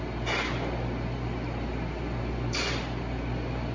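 A person breathing out in two short, breathy puffs, about half a second in and again near three seconds, while pressing a pair of dumbbells overhead, over a steady low hum.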